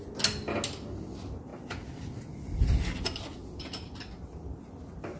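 Irregular light metallic clicks and taps from hand tools and fasteners being worked in a car's engine bay, with a dull low bump about three seconds in.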